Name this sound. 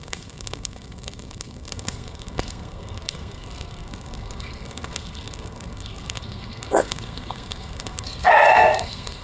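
rustling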